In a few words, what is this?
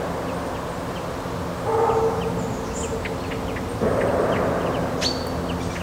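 bird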